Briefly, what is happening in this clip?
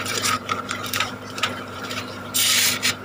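Fingertips rubbing loose coloured sand onto a sticky sand-painting card.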